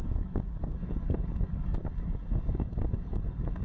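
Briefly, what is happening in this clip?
Wind buffeting the microphone of a bicycle-mounted camera while riding at road speed, a steady low rumble with frequent small clicks and rattles from the bike on the path surface.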